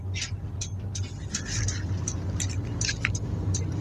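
Inside a Nissan Diesel city bus, a regular ticking, about three ticks a second, runs over the steady low hum of the diesel engine. A brief hiss comes about one and a half seconds in.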